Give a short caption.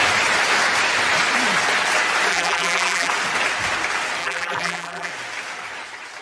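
Audience applauding steadily.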